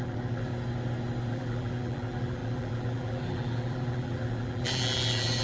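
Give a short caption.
Small handheld electric nail file running with a steady motor hum as its emery bit files down an acrylic nail.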